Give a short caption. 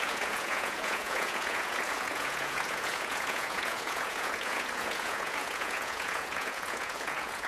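An audience applauding at length.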